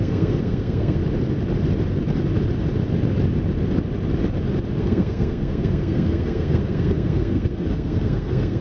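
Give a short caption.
Steady low rumble of a touring motorcycle riding at speed, mostly wind rushing over the microphone mixed with engine and road noise, unchanging throughout.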